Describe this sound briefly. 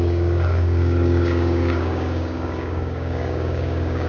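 Britten-Norman BN-2 Islander twin-engine propeller aircraft on its takeoff roll, engines at full power. The pitch sinks slightly and the sound fades a little as the plane moves away.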